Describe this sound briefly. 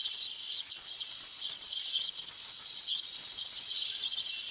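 Bandsaw with a narrow blade cutting out wooden letters: a continuous high-pitched hiss and whine with wavering, chirping squeals and almost no low hum.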